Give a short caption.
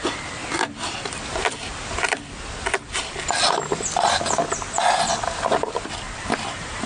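A run of sharp wooden snaps and knocks at irregular intervals, as of sticks and kindling being broken and handled.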